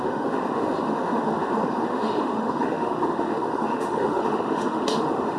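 Steady, even background noise with no speech, and a few faint light clicks in the second half.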